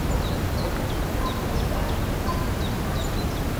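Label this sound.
bird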